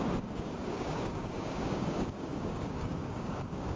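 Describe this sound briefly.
Wind rushing over a helmet-mounted camera's microphone as a Yamaha XSR700 motorcycle rides at road speed.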